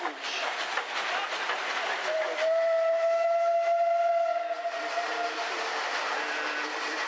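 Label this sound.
steam whistle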